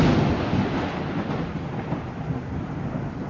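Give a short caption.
A thunderclap.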